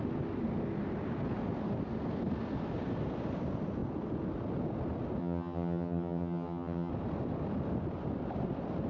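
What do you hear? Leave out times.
Semi-trucks travelling at highway speed: a steady engine drone under heavy road and wind noise.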